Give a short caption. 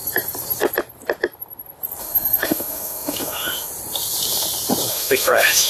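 RadRover fat-tire e-bike rolling through thick tall grass.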